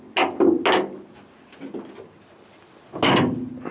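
Metal clunks of a 1951 Lanchester LD10's bonnet being unlatched and lifted open: two sharp knocks about half a second apart, a faint tap, then a louder clunk near the end that rings briefly.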